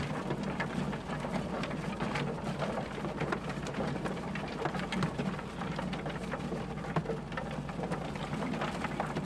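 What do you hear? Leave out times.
Rotating-drum bait chopper driven by a hydraulic motor, grinding frozen bait: a dense, continuous clatter of crunching over a steady mechanical drone.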